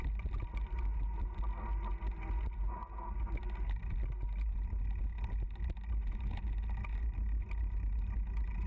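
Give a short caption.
Heavy wind rumble on the microphone and the rattle of a mountain bike rolling fast down a dirt singletrack, with a few sharp knocks from bumps in the trail.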